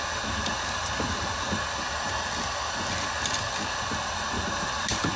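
Steady background hum with low rustling and knocking of hands working a tool among flexible PVC spa plumbing, and one sharp click a little before the end.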